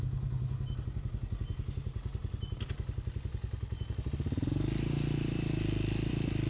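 Hawk 250 dual-sport motorcycle's single-cylinder engine running at low revs as the bike rolls slowly, then revving higher about four seconds in and holding there.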